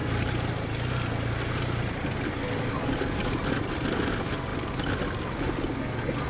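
Motorcycle engine running steadily at low speed while riding over a rough, stony dirt track, with frequent small rattles and knocks from the bumps.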